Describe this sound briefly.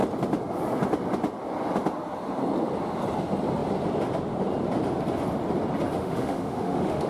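Hankyu electric commuter trains running close past on elevated track, a steady loud rolling noise with wheels clattering over rail joints.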